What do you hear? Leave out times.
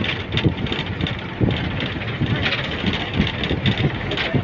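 A vehicle driving along a road, heard from inside: an uneven, continuous rumble with frequent short knocks.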